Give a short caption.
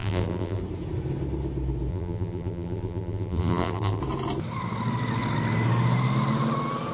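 A motor vehicle engine running.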